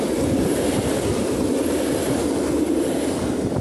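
Freight train wagons rolling past on the rails, a steady loud rumble of wheels on track. It begins to fade near the end as the last wagon goes by.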